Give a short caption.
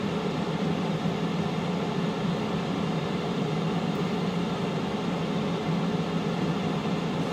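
Power XL air fryer running at 370 °F, its fan giving a steady, even hum with a strong low tone.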